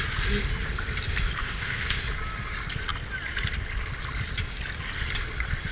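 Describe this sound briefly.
Double-bladed kayak paddle steadily dipping and splashing into calm river water, with small drips and trickles throughout over a low steady rumble.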